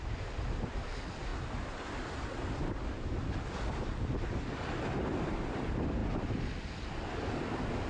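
Sea waves surging and washing, with wind buffeting the microphone as a steady low rumble.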